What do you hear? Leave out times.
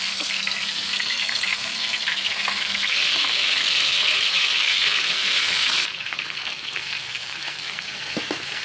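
Food frying in hot oil in a large steel wok.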